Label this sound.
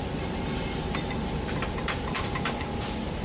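hand tools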